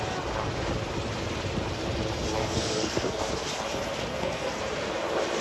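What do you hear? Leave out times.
Marine One, a Sikorsky VH-3D Sea King helicopter, flying low and descending to land: steady, loud rotor and turbine noise.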